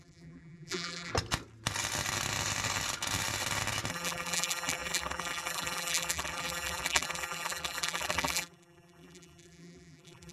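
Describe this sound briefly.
Electric arc welder crackling and hissing as it welds overhead, tacking a sheared bump-stop bolt fitting back together.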